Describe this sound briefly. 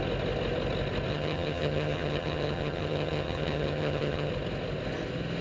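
Scania 143's V8 diesel engine in a drag-racing truck, held at high revs in a burnout with the rear tyres spinning.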